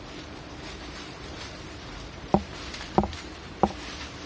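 Clear plastic packaging crinkling softly as it is handled while a microphone is unwrapped. In the second half come three short sharp knocks, about two thirds of a second apart.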